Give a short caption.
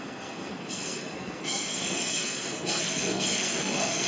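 R142 subway train running with a low rumble.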